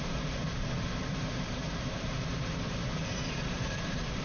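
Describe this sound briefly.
The Citroën C3 Picasso's 1.6-litre HDi four-cylinder turbo-diesel idles steadily, heard from inside the cabin, with the air-conditioning blower running.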